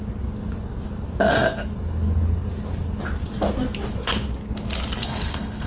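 A person burping once, short and loud, about one and a half seconds in, followed by a few faint clicks and rustles.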